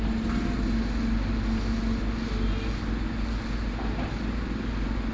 Taipei city, Taiwan - Road construction
13 November 2012, ~11:00